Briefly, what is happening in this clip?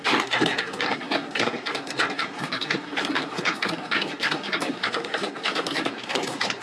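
Many legislators thumping their desks in applause: a dense, unbroken patter of knocks that goes on without a pause.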